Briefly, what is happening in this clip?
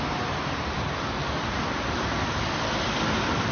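Steady road traffic noise from cars passing on a busy street.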